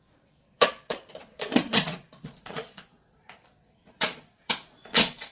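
Pressure cooker lid being fitted and closed and its whistle weight set on the vent: a run of sharp metal clicks and clanks, about eight over five seconds.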